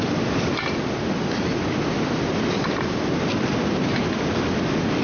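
Steady rush of a mountain stream, with a few light metallic clicks as a knife slides grilled chicken tikka off steel skewers onto a steel plate.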